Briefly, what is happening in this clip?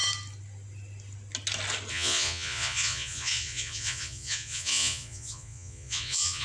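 Shellfish in sauce (clams, mussels, squid and shrimp) being served into a white ceramic bowl: shells clattering and clinking against the china in repeated bursts, with a steady low hum underneath.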